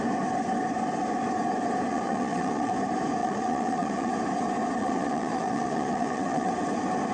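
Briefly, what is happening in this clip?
Steady drone of a homemade waste-oil furnace running, its forced-air supply and burner going full.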